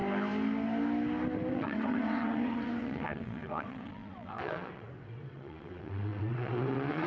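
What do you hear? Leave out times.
Rally car engines revving hard, the pitch climbing and dropping back with each gear change as one car pulls away.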